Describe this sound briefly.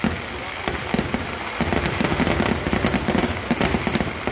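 A dense, continuous fireworks barrage: firecrackers and aerial shells going off in rapid, overlapping bangs and crackles.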